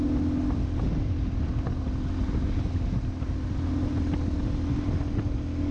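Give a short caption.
BMW R1150GS air/oil-cooled boxer twin running under way.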